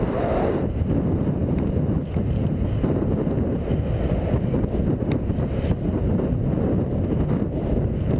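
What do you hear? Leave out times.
Wind buffeting the microphone of a camera on a moving bicycle, mixed with road and street-traffic noise.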